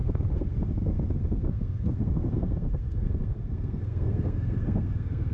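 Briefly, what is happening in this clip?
Motorcycle riding over a rough gravel road, its engine running under wind noise on the microphone.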